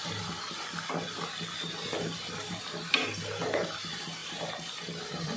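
Coconut fritters deep-frying in hot oil in a kadai on high flame, nearly golden: a steady sizzle, with a spatula clicking against the pan about two and a half seconds in.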